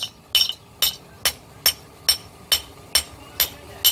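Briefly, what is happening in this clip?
Hand hammer striking an axe head on a small steel anvil block, with a sharp metallic ring to each blow.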